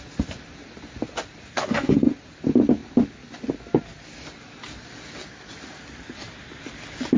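Scattered knocks and clatter of objects being handled, in small clusters about one and a half, two and a half and seven seconds in; the sound drops out for a moment near the end.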